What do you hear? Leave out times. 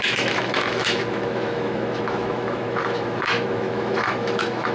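Plastic blister pack of AAA batteries being handled and opened with a utility knife: irregular crinkles, clicks and crackles. A steady low hum runs underneath.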